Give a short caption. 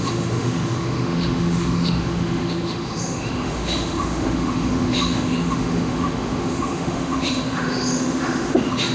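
Small birds chirping in short, scattered calls over a steady low hum.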